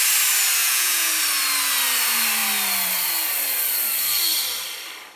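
Bosch 1617 router motor running loud, then switched off: it spins down with a falling whine and fades out near the end.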